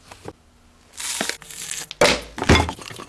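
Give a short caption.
A run of sharp knocks and thumps.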